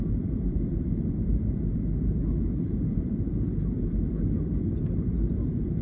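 Steady cabin rumble of a Boeing 737 airliner in flight on approach: jet engine and airflow noise heard from a seat over the wing, deep and unchanging.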